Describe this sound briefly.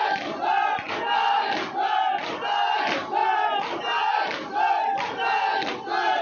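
A crowd of men chanting a noha in unison while beating their chests in matam.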